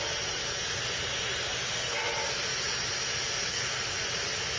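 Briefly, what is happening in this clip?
Robert Dollar Co. No. 3 steam locomotive standing with a steady hiss of steam escaping near its cylinders. Three brief louder puffs of steam break in.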